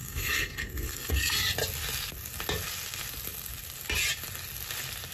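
Metal spatula stirring and scraping fried sweet potato sticks around a wok, over a light sizzle of the salted egg yolk sauce, with several sharp clicks as the spatula knocks against the wok.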